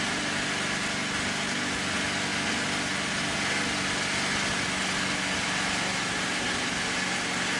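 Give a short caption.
Small boat's engine running steadily, heard from on board.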